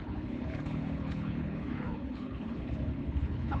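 A motor vehicle engine running close by on a busy street, a steady low rumble with faint voices in the background.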